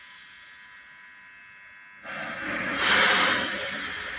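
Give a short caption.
Freight train with a Medway electric locomotive and car-carrier wagons at a station: a steady electric whine of several even tones over a soft rolling hiss.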